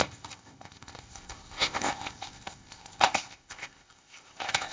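Plastic blister pack of a metal miniature being opened and handled: crinkling and crackling plastic with scattered clicks, and two sharp clicks a little past three seconds in.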